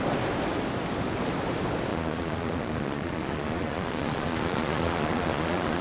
石門區富基里, New Taipei City - the waves
Big waves, sound of the waves
Zoom H4n+Rode NT4(soundmap 20120711-13 )
11 July 2012, ~06:00